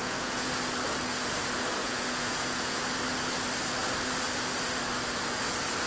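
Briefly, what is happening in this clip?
P-51 model aircraft's motor and four-blade propeller running at high throttle, with heavy wind rush from the onboard camera.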